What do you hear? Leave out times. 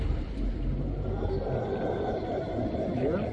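Boat's outboard motor running.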